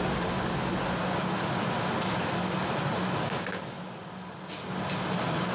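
Steady whir of a commercial kitchen exhaust hood fan with a low hum, dipping briefly about three and a half seconds in; a couple of sharp clicks just before the dip.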